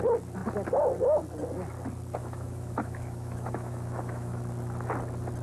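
A few short yelping calls in the first second and a half, then scattered light knocks, over a steady low hum.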